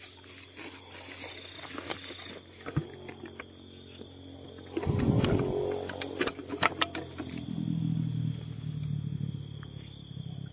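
Close handling noises of hands working fish bait and gear on grassy ground: scattered clicks and rustles, with a louder rustling burst and a quick run of sharp clicks about halfway through. Crickets chirp steadily behind it, and a low hum comes in during the second half.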